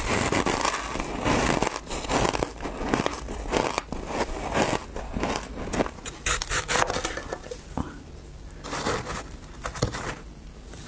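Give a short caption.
Close-up crunching and chewing of mouthfuls of dyed crushed ice: a dense run of crackling, crisp crunches, with the spoon scooping into the ice.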